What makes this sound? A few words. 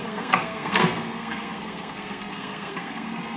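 backhoe loader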